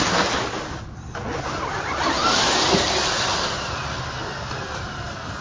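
Small electric RC car's motor whining in two revving bursts, with its wheels spinning and churning through dry leaves. The car stays stuck in the leaf pile. A fainter steady whine follows the second burst.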